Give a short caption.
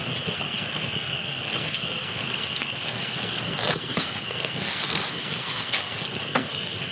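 Wood campfire crackling.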